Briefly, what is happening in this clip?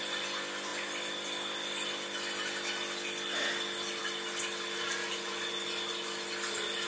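Aquarium running: a steady hum from the tank's pump under a constant bubbling of water from the air stone, with brief pops and splashes now and then.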